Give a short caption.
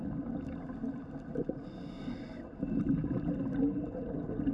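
Underwater sound of a scuba diver's breathing.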